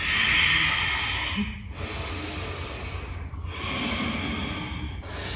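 A woman breathing slowly and audibly in long breaths in and out, the first breath the loudest.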